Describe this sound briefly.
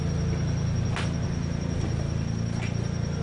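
Steady low electrical hum.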